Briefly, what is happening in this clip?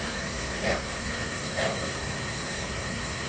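Krauss-built Bavarian Pt 2/3 steam tank locomotive 70 083 standing with steam hissing steadily.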